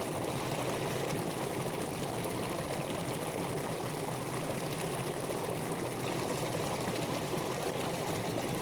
Rieselfelder, Lietzengraben, Berlin Buch, Deutschland - small weir of ditch Graben 38
water flows in dirch Graben 38 over a small weir direction Lietzengraben.
(Tascam DR-100 MK3)